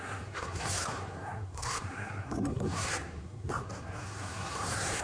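Wide steel taping knife scraping wet joint compound along drywall in a series of irregular strokes, taking the excess mud off beside a freshly coated inside corner.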